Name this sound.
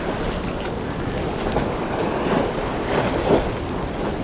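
wind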